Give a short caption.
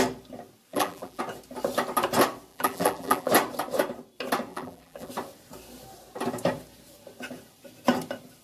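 A metal utensil clanks and scrapes against a cooking pot in irregular bursts of strokes while chana halwa is stirred.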